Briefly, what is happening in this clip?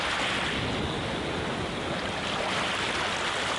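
Aquarium water bubbling and splashing steadily where a column of air bubbles breaks the surface, swelling and easing irregularly.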